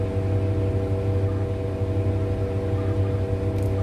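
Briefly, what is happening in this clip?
Mining haul truck's diesel engine running steadily with a low, even hum, heard on board the truck.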